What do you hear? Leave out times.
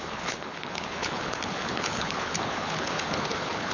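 Wood campfire crackling with scattered sharp pops over the steady hiss of turkey sausages sizzling in a frying pan.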